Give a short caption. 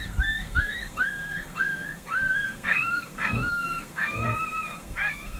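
Coyote-pup whines and yips.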